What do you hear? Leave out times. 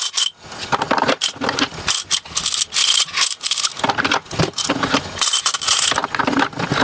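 Loose coins clinking and rattling as they are tipped out of plastic coin tubes into small glass jars: a quick, irregular clatter of many small metal-on-glass impacts.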